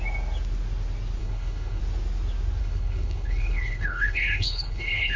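A bird chirping short gliding calls: a couple near the start, then a quick run of them in the second half, over a steady low hum.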